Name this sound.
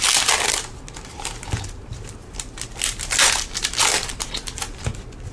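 foil wrapper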